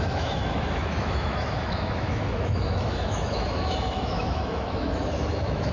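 Echoing gymnasium hubbub during a basketball game, with a basketball bouncing on the hardwood court and a few short high sneaker squeaks.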